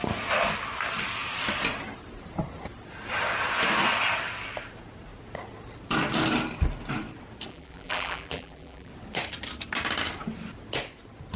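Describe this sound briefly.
Plastic model-kit runners rustling and clattering as they are handled.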